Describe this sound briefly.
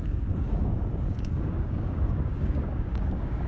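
Wind buffeting the microphone of a camera carried while riding along a street, a steady low rush with a couple of faint ticks.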